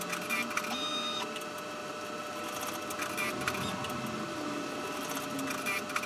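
Baby Lock Enterprise multi-needle embroidery machine stitching out a design, running steadily and faintly with rapid light clicking from the needle and hoop drive. A brief higher tone sounds about a second in.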